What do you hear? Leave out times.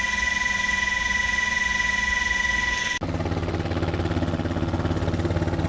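Sikorsky H-60 helicopter heard from inside the cabin in flight.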